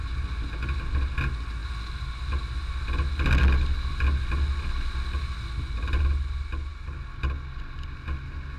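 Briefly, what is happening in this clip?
Car driving on a dirt and gravel road: a steady engine note under heavy road rumble.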